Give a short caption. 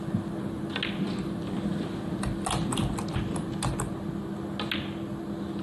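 Snooker balls clicking together and the cue tip striking the cue ball: a dozen or so sharp, separate clicks at irregular intervals, some in quick pairs, over a low steady hum.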